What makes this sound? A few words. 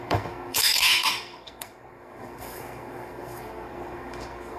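soda can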